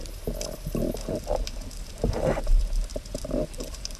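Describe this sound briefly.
Underwater ambience on a breath-hold dive: steady faint crackling and scattered clicks in the water.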